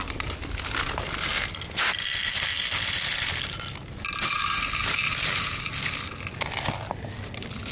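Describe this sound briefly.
Dry cat kibble poured from a plastic bottle into ceramic bowls and plates.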